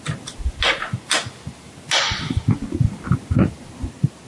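Hand wrench tightening an SMW machine vise onto an aluminum block: scattered sharp metal clicks and taps with faint handling noise, one click about one and a half seconds in ringing briefly.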